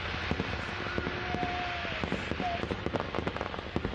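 Fireworks display going off: a dense, continuous run of crackling pops and bangs that grows busier near the end.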